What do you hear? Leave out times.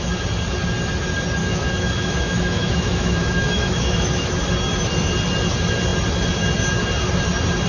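Steady, loud roar of power-plant machinery near the top of a boiler, heaviest in the low end, with a few faint, steady whining tones over it.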